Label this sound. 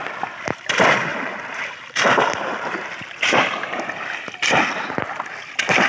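fish trap splash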